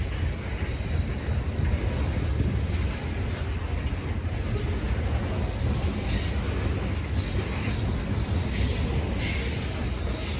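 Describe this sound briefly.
Freight train tank cars rolling past at close range: a loud, steady low rumble of steel wheels on the rails.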